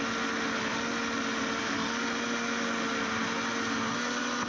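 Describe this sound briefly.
Vitamix countertop blender motor running steadily, puréeing a thick avocado and tomatillo mixture into guacamole.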